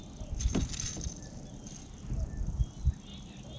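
Small birds chirping faintly and repeatedly, with a sharp swish about half a second in and a few low knocks of handling noise near the middle.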